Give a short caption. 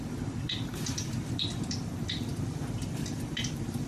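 Kitchen sounds at a gas stove.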